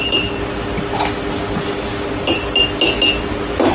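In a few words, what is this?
tableware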